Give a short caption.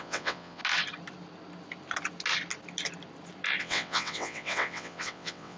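A tarot deck shuffled by hand: a long run of quick, irregular papery flicks and slaps of cards, with a few short pauses.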